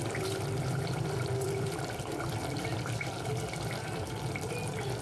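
Steady watery hiss with a low hum in the kitchen, with a few faint clicks.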